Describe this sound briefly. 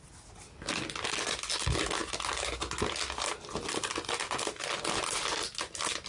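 Packaging crinkling and rustling as it is handled.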